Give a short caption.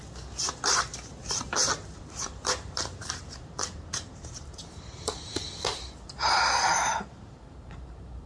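A tarot deck being shuffled by hand: soft, irregular card clicks and slaps.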